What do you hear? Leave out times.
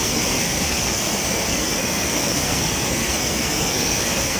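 Rapids of a rocky river.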